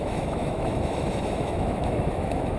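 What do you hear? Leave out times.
Steady wind rushing over an action camera's microphone in flight under a tandem paraglider: a dense, low rumbling roar with no breaks.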